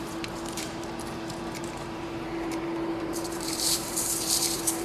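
Steady electrical hum from kitchen equipment, with faint handling clicks and a few soft rustles from about three and a half seconds in.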